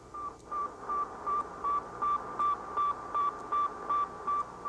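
Sputnik 1's radio beacon as picked up on a receiver: an even run of short beeps at one pitch, about two and a half a second, over steady radio hiss.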